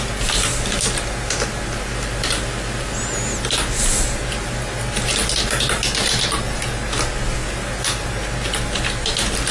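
Typing on a computer keyboard: irregular keystroke clicks over a low steady hum.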